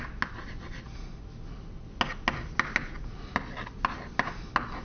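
Chalk writing on a blackboard: short taps and scrapes, a couple near the start, then about three a second from two seconds in.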